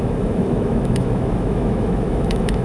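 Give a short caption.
Steady low rumble of a car driving along, heard from inside the cabin, with a few faint light ticks.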